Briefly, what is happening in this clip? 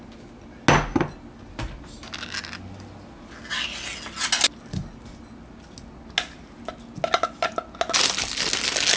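Food-prep handling noises: clicks and knocks, short rustling stretches, and a glass mixing bowl clinking, with a spoon tapping and scraping against the glass as canned tuna goes into the bowl.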